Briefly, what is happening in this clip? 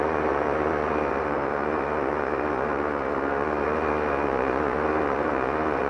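Solo 210 single-cylinder two-stroke paramotor engine, swinging a 124 cm propeller, running steadily in flight with no change in pitch or level.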